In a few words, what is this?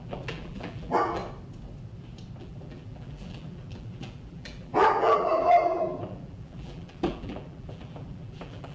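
dog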